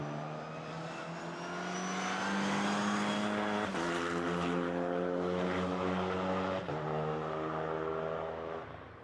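Renault Clio 5 RS Line Cup race car, a 1.3-litre turbocharged four-cylinder, passing at full throttle. The engine climbs steadily in pitch and drops sharply twice, about three and a half seconds in and again about three seconds later, as it shifts up. It is loudest as it goes by, then fades away down the straight near the end.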